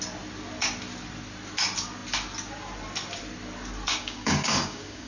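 Scattered sharp metallic clicks and snips of florist's scissors and stems being handled, with a louder clatter of knocks a little after five seconds.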